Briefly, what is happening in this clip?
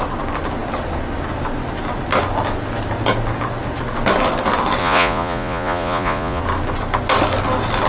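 Plastic ball rattling around the track of a plastic cat track toy as a kitten bats at it.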